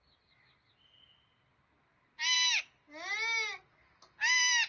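Rose-ringed parakeet screeching: after a quiet first couple of seconds, a loud call, a lower drawn-out call, then another loud call near the end, each rising and falling in pitch. The owner takes the calls for anger.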